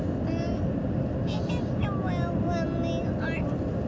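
Voices talking indistinctly inside a car cabin, over the steady low rumble of the stationary car.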